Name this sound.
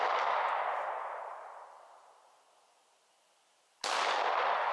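gunshot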